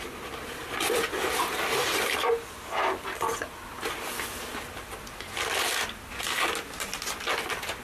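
Cardboard subscription box opened by hand, its lid lifted off and the contents handled, in several short bursts of cardboard and paper rustling and scraping.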